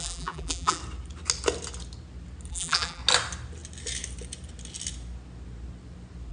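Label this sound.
craft beads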